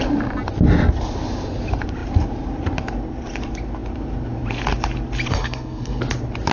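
Hard clear plastic trading-card cases being handled and shuffled by hand, giving a few scattered clicks and taps as they knock together, over faint room hum.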